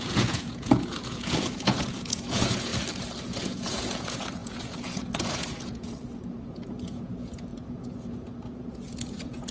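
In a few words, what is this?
plastic bag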